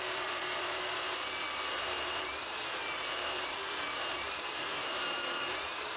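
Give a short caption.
Vise-mounted angle grinder running a polishing wheel, a steady high motor whine whose pitch dips and recovers over and over as metal parts are pressed against the wheel and polished.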